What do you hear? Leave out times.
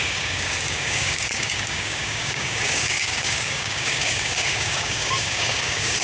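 Outdoor ambience: steady low wind rumble on the microphone.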